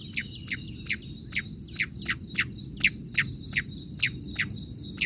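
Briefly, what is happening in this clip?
Jungle bush quail calling.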